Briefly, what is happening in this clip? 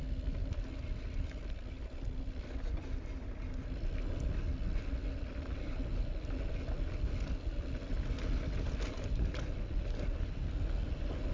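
Wind buffeting the camera microphone and tyre rumble from a 2018 Norco Range mountain bike riding fast down dirt singletrack, with a steady hum underneath.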